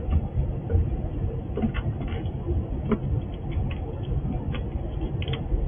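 Squirrel cracking and chewing seeds held in its paws: faint, irregular small clicks and crunches, a few in quick succession near the end.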